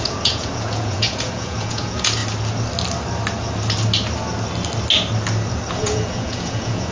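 Soft squishing and scattered light clicks as hands press and flatten a half-fried onion fritter (piyaji) of gram-flour batter, one click a little louder about five seconds in, over a faint steady low hum.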